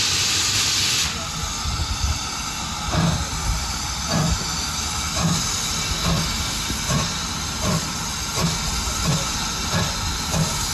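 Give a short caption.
GWR 57xx-class pannier tank steam locomotive 7714 starting away with a train. A loud hiss of steam comes first.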